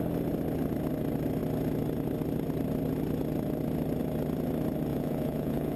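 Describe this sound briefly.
Paramotor's engine and propeller running steadily in flight, heard from the pilot's harness.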